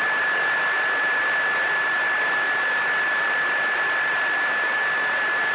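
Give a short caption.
Steady radio static hiss with one constant high-pitched tone running through it, as on an open communications channel.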